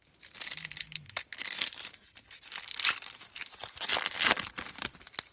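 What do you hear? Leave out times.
Trading-card pack wrapper crinkling and tearing as it is ripped open by hand and the cards are pulled out.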